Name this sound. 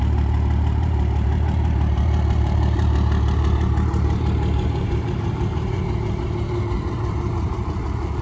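pickup truck engine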